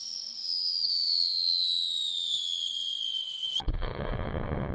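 Whistling firecracker (a 'quadroboom' with whistle effect) giving one long whistle that falls steadily in pitch for nearly four seconds. The whistle cuts off in a sudden loud bang followed by a rush of noise.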